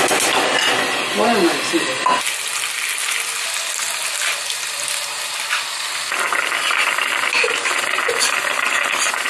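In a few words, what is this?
boiling pot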